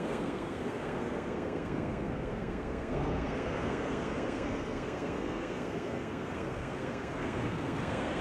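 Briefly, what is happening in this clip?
Surf breaking and washing over a rocky shoreline, a steady rushing with small swells as waves come in, with wind buffeting the microphone.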